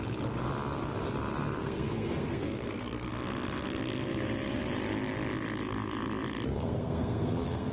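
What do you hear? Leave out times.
Pit bike and dirt bike engines running and revving on the track, the sound changing abruptly a few times.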